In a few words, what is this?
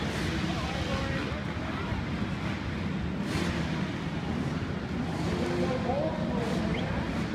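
dirt bike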